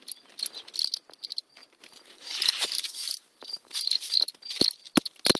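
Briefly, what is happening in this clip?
European field cricket (Gryllus campestris) calling from its burrow entrance.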